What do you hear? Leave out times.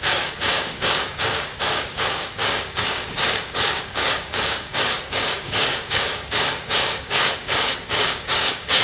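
Steam locomotive C11 325 standing and hissing steam, the hiss beating in a fast, even rhythm throughout, over a steady high shrill.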